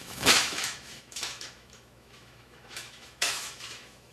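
Rustling and handling noise from peel-and-stick vinyl tiles and their peeled-off paper backing, in four short bursts: the loudest and longest about half a second in, then others about one and a half seconds in and around three to three and a half seconds.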